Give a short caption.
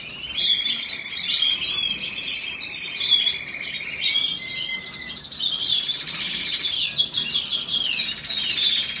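Canaries singing: a continuous run of rapid trills and chirps.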